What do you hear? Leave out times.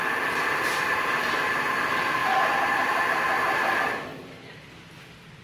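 Plate rolling machine running as its rollers turn a large curved steel plate.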